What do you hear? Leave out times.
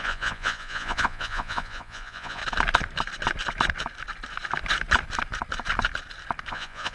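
Mountain bike descending a rough dirt trail at speed: a continuous clatter of frame, chain and components rattling over rocks and roots, with a steady high buzz underneath and wind rumbling on the microphone.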